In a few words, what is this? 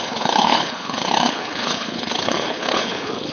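motorcycle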